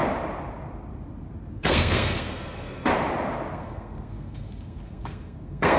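.308 rifle shots in an indoor range: four sharp reports, unevenly spaced one to three seconds apart, each trailing off in a long echo. The third report is a little softer than the others.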